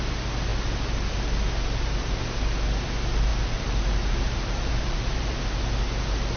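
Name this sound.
static noise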